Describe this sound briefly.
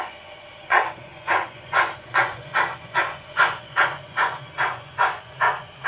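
Sound decoder in a Hornby OO gauge Princess Class model locomotive (YouChoos-loaded Zimo MX648 with a sugarcube speaker) playing steam exhaust chuffs as the model pulls away.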